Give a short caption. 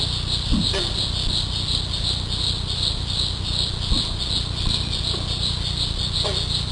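An insect chorus trills steadily in a high, rapidly pulsing band.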